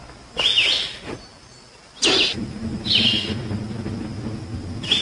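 A small songbird gives faint, short, high chirping calls, four of them at irregular spacing.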